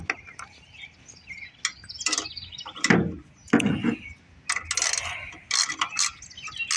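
Hand tools working on a small Briggs & Stratton engine while its cover is being taken off: scattered metal clicks and a few clunks, with a ratchet wrench starting to click rapidly near the end.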